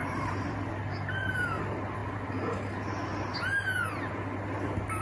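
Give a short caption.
Newborn Persian kittens mewing.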